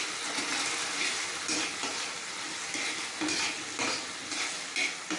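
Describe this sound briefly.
Chopped onion, capsicum and garlic frying in sauce in a wok, sizzling, while a slotted spoon stirs and scrapes against the pan.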